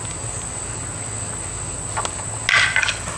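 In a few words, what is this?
insects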